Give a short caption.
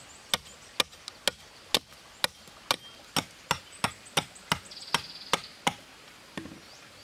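Hatchet chopping a wooden pole to a point.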